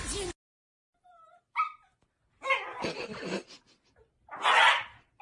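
Two Shiba Inus play-fighting: a string of short yips and whines, broken by harsh growly barks, the loudest about five seconds in, and a wavering whine near the end.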